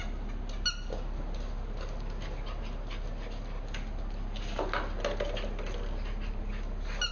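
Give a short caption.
Cavalier King Charles Spaniel puppies at play, giving a few short, high-pitched yips, with light clicks and patters from paws and claws on a wooden floor.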